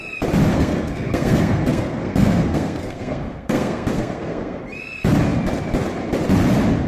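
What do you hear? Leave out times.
Mascletà: strings of ground-level firecrackers exploding in a dense, continuous barrage of bangs.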